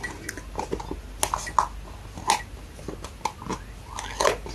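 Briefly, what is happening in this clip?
Paper and card being handled while assembling a paper box.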